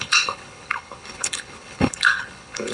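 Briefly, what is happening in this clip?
Small plastic packet being worked open by hand: scattered sharp crinkles and crackles.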